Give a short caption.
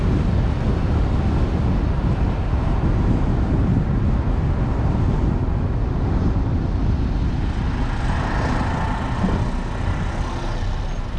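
Steady road and wind noise of a car being driven, with other traffic passing.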